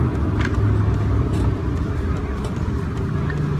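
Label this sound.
plastic housing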